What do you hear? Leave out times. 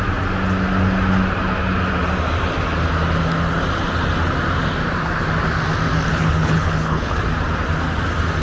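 Steady low rumble of distant road traffic, with engine tones rising and fading as vehicles pass.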